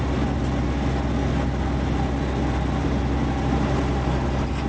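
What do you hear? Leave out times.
Heavy diesel machinery running.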